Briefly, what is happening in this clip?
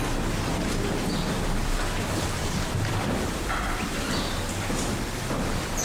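Footsteps and shuffling on a wooden floor.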